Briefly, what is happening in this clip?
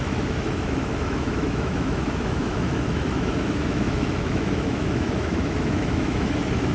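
Steady outdoor rumbling and rushing noise, heavy in the low end.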